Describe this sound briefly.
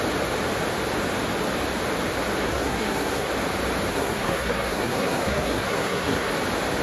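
Heavy tropical rain falling on clay roof tiles and palm leaves, a dense, steady hiss that does not let up.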